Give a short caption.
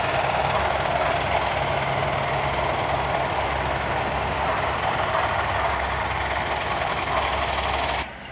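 Heavy machinery working at a rubble-crushing site: a steady mechanical rumble with clatter and hiss.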